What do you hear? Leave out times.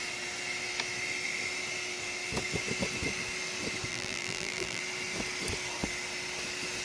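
Small handheld vacuum cleaner running steadily with a constant hum and whine while its crevice nozzle works over car floor carpet, with scattered light taps and knocks.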